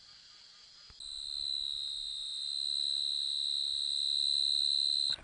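An insect's steady, high-pitched buzzing call: one unbroken note that starts abruptly a little over half a second in, swells slightly and cuts off suddenly near the end, over a fainter insect hiss.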